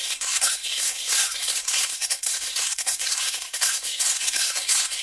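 Continuous dense crackling, fizzing noise, mostly high-pitched and full of fine clicks.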